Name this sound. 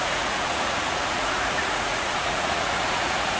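background noise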